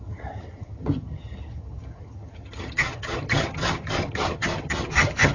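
Trigger spray bottle of rust inhibitor pumped rapidly into the inner bracing of a car trunk lid: a quick, even run of short hissing squirts, several a second, starting about halfway through.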